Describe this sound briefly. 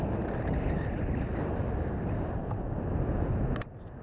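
Steady rush of airflow buffeting an action camera's microphone as a tandem paraglider flies.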